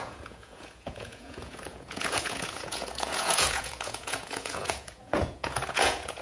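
Clear plastic packaging bag crinkling and rustling as it is pulled out and handled, along with cardboard product boxes being handled. The rustling is irregular, with a few sharper, louder crackles.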